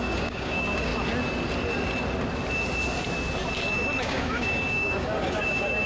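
A vehicle's reversing alarm beeping steadily, one high beep about every second, over a running bus engine and people talking.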